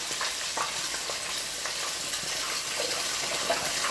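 Hot oil in an electric deep fryer sizzling steadily with many small crackles, as a basket of battered, deep-fried mussels drains above it.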